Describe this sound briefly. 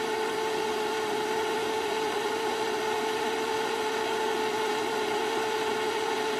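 Propane torch burning steadily: a constant roar carrying a steady hum.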